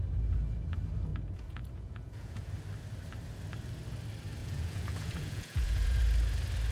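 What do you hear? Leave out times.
A car running, heard as a deep, steady rumble of engine and road noise.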